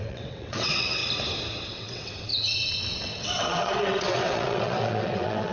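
Badminton rally on an indoor court: sneakers squeaking on the court floor in short high squeals, with a single sharp racket hit on the shuttlecock about two and a half seconds in.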